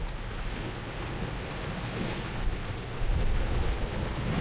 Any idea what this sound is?
Marseille - NagraVI + QTC50
Field-recording, Sea